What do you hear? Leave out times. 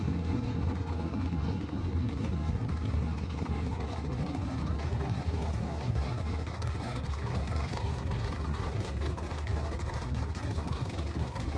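Red Camaro drag car's engine revving.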